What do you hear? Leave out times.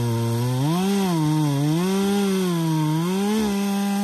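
Stihl MS 201 two-stroke chainsaw cutting through a fallen tree trunk: it idles.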